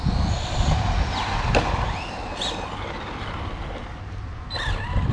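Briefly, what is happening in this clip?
Hobao EPX RC truck's 5400kv brushless electric motor whining as it is driven, its pitch rising and falling several times with the throttle.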